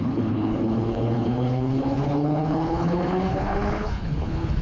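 2022 Kawasaki Z900's inline-four engine, breathing through a muffler fitted with a dB killer, accelerating hard through a tunnel. The engine pitch climbs steadily for about three seconds, then drops at a gear change about four seconds in.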